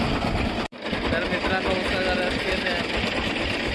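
An engine running steadily under crowd chatter, cut off briefly for a moment about a second in.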